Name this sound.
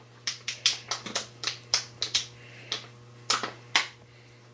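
balloon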